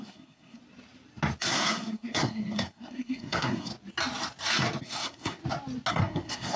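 Metal spatula and tongs scraping against a metal pan and bowl as food is lifted out and served, in a series of short scrapes starting about one and a half seconds in.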